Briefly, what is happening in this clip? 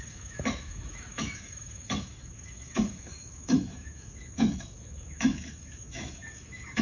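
Metal digging bar jabbed repeatedly into packed earth.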